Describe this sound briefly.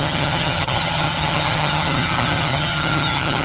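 Ural logging truck's engine running steadily with a low drone.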